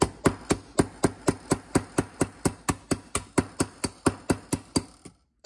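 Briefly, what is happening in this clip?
Hammer blows on a BMW fuel filter's aluminium housing and its plastic cover. A few light taps come first.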